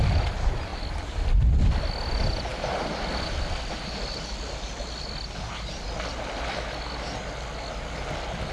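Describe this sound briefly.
African elephants splashing and sloshing in water as they wrestle and roll.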